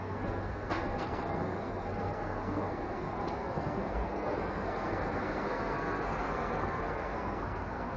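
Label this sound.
airport noise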